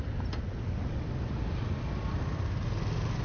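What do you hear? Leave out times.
Street traffic ambience: a steady low rumble of passing motor vehicles.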